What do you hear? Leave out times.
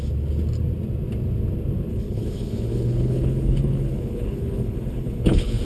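BMW 135i's turbocharged N55 straight-six running at low revs while the car creeps along, heard from inside the cabin as a low engine note whose pitch drifts up and down.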